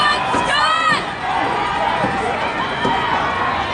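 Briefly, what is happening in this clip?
Spectators' voices shouting and calling out to runners, many overlapping at once.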